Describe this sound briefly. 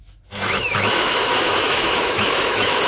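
Makita 9237C polisher's electric motor test-run after reassembly.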